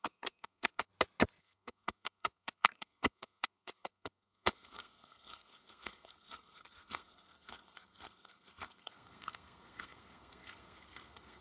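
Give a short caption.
Small axe chopping wood on a stump chopping block.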